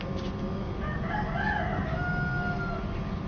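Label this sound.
rooster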